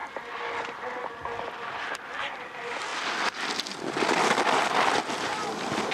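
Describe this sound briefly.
Giant slalom skis carving and scraping on hard-packed snow.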